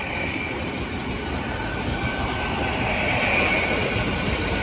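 Train passing over a level crossing: a steady rail rumble that grows louder, with a faint thin squeal from the wheels. A high hiss comes in near the end.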